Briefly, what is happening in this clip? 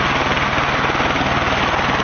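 Turbine helicopter (a single-engine AS350 A-Star) running on the ground with its main rotor turning, a loud, steady whine and rotor beat, with the rotor wash rushing across the microphone.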